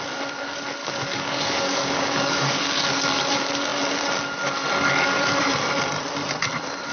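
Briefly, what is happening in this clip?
Mammotion Luba 2 AWD robotic mower running, its electric drive and blade motors whirring steadily as it drives through leafy ground cover. The tone shifts abruptly a few times.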